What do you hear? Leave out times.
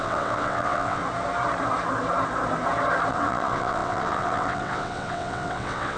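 Electric drive motor of a Puli microcar whining as it pulls away uphill on snow.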